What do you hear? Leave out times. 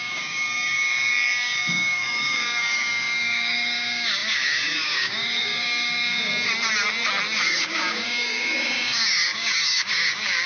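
Dremel rotary nail grinder running with a steady whine, its pitch wavering and dipping several times as it is pressed against a dog's nails to file them down.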